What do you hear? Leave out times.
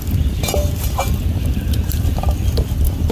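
Small stick campfire crackling with scattered faint pops.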